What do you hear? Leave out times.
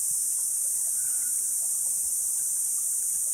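Steady high-pitched chorus of insects trilling without a break.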